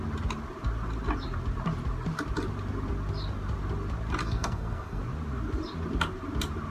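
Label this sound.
plastic parts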